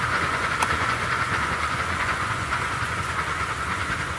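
Bure Valley Railway 15-inch-gauge passenger train running away along the track, a faint steady rumble fading into the distance.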